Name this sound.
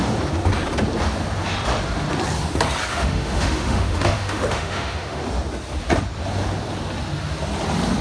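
skateboard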